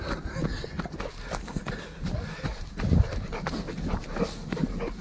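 Running footfalls on a dirt forest trail: a quick, uneven patter of thuds, with low rumbling handling noise from a camera bouncing on the runner.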